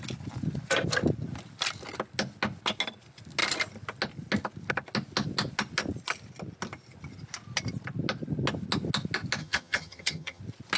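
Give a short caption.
A few soft knocks in a quiet room.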